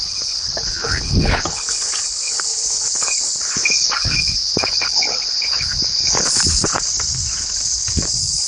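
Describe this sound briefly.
Steady high-pitched insect drone that swells several times, over scattered steps of water buffaloes walking on a dirt path.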